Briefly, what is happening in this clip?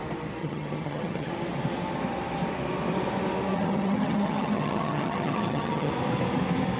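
Electric multiple-unit passenger train passing close by and running away along the line, its wheels rumbling on the rails under a whine of several tones from the traction gear.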